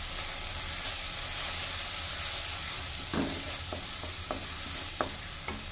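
Onion-tomato masala with spice powders sizzling in hot oil in a non-stick pan while a wooden spatula stirs it; the frying hiss is steady, and about five short scrapes of the spatula on the pan come in the second half.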